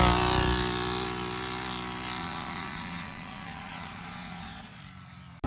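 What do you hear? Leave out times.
Sport ATV engines at full throttle, launching and racing away down a dirt drag strip, the pitch rising and dropping as they shift and the sound fading with distance. Four separate runs, each starting loud and dying away, with abrupt cuts between them.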